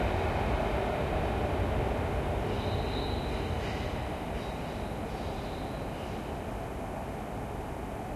S-Bahn Berlin - Train arrives at station, waits, departs, perspective from the street below
S-Bahn train arrives at station (built on an elevated train track), waits and departs prespective from the street below.
announcement, arrival, arrive, arriving, Berlin, depart, departing, departure, platform, rail, railway, railway-station, S-Bahn, train, trains, train-station